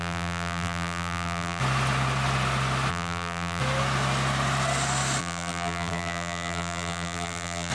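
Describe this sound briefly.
A 4x4 off-road vehicle's engine running steadily at a low, even speed.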